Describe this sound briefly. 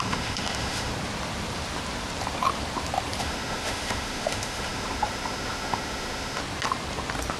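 Dogs gnawing raw beef rib bones: scattered faint cracks and clicks of teeth on bone.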